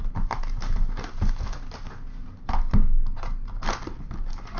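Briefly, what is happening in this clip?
A cardboard trading-card box and its foil card packs being torn open and handled, in an irregular run of rips and crinkling rustles.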